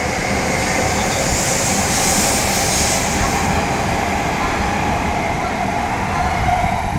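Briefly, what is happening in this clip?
An E5 series Shinkansen pulling out of a station and gathering speed as it passes close by, with a continuous rumble and rushing noise.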